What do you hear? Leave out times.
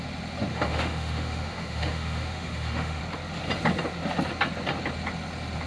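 Komatsu PC88MR excavator's diesel engine running at idle.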